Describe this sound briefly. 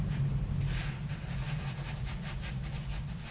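A steady low hum runs under everything, with scattered light taps and scrapes of a paintbrush.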